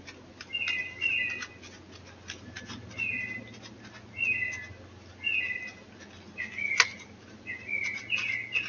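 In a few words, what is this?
animal call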